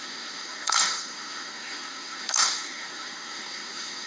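Two computer mouse clicks, about a second and a half apart, each a quick press-and-release.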